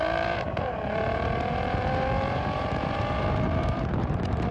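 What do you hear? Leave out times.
Straight-piped turbocharged Audi A4 engine recorded right at the exhaust tip: a couple of light blips.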